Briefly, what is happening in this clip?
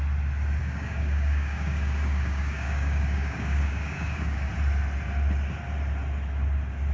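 A train passing over a level crossing.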